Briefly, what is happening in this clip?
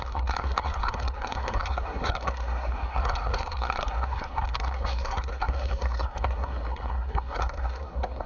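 Mountain bike riding fast over a dirt trail: constant wind rumble on the camera's microphone, with the clatter and rattle of the bike and its tyres over the rough ground.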